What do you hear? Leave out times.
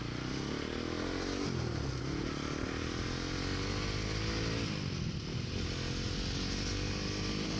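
Bajaj Pulsar NS200's single-cylinder engine running under way, its pitch rising again and again as the bike accelerates through the gears.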